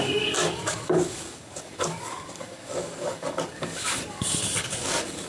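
Cloth rustling and rubbing as a fabric border is folded and creased by hand, with a sharp click about half a second in and a brief swish a little past the middle.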